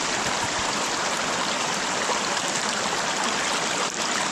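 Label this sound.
stream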